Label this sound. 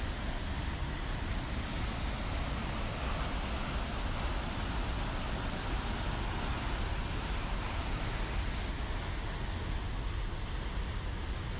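waterfall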